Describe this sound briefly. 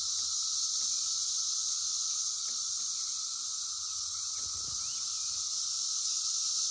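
A chorus of cicadas buzzing: a continuous, high-pitched drone that holds steady throughout.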